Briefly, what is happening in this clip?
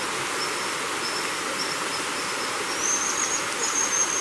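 Fast mountain creek rushing and splashing over rocks, a steady even noise. Over it runs a string of short, thin, high chirps.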